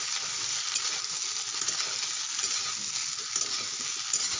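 Potato and brinjal slices sizzling in oil in a kadhai over medium heat, with a steady hiss, while a metal spatula stirs them, scraping and clicking against the pan.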